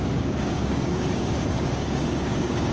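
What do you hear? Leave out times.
Massey Ferguson MF 186 combine harvester running while harvesting wheat.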